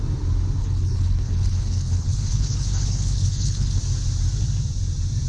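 Chevrolet Camaro 2SS's 6.2-litre V8 with a Borla cat-back exhaust, a steady low exhaust rumble heard inside the cabin as the car rolls slowly at light throttle, with no revving.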